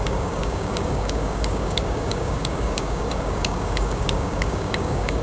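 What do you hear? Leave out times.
Wood fire crackling.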